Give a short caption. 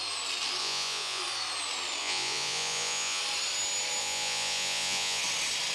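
Corded angle grinder with a masonry wheel grinding down built-up concrete around a sewer pipe.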